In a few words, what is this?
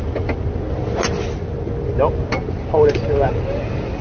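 golf club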